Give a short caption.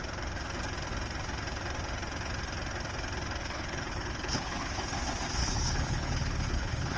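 Belarus tractor's diesel engine and the stuck UAZ Patriot's engine running while the tractor tows the SUV out of deep mud ruts.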